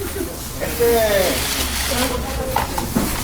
Av La Merced, La Merced, León, Gto., Mexico - Previniéndome con alimento para pájaros al principio de la cuarentena COVID-19.
Preventing myself with bird food at the beginning of the COVID-19 quarantine.
It seems that several people were doing their shopping so that they no longer had to leave during the quarantine.
This is in Comercializadora Los Laureles SAN JOAQUIN Cereales, Granos Y Especias.
I made this recording on March 21st, 2020, at 12:27 p.m.
I used a Tascam DR-05X with its built-in microphones and a Tascam WS-11 windshield.
Original Recording:
Type: Stereo
Parece que varias personas estaban haciendo sus compras para ya no tener que salir durante la cuarentena.
Esto es en Comercializadora Los Laureles SAN JOAQUÍN Cereales, Granos Y Especias.
Esta grabación la hice el 21 de marzo 2020 a las 12:27 horas.
Guanajuato, México